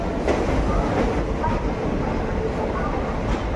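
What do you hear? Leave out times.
Passenger train running along the track: a steady rumble of the coach, with a few faint clicks of wheels crossing rail joints.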